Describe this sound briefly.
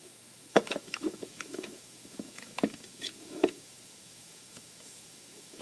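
A small plastic Anpanman toy washing machine being handled.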